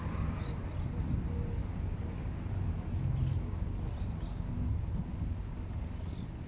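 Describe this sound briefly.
City traffic heard from a moving bicycle, a steady low rumble.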